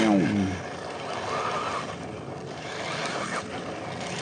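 JJRC Q130A RC car driving on a 3S LiPo battery: the small electric motor whines and revs with the throttle over the rush of its tyres on the ground.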